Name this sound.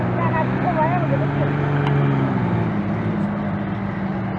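race car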